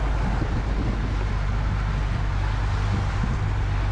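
Small boat's engine running with a steady low hum, under wind buffeting the microphone.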